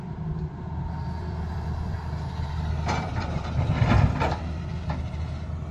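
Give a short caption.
Tata Hitachi crawler excavator's diesel engine running steadily under load, with irregular sharp knocks and scrapes as its bucket digs into rocky earth.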